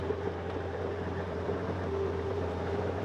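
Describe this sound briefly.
Bobcat 642B skid-steer loader's engine running steadily under load as it drags a heavy wooden shack on a chain.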